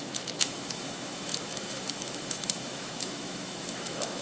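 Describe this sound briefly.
Plastic Lego Technic parts clicking and tapping as they are handled and pressed together: a scatter of short, quiet clicks.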